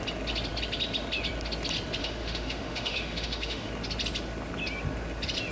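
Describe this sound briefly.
Eastern bluebirds calling over and over in short chirps: the parents' agitated calling at the nest box while their young fledge. A steady low rumble runs underneath.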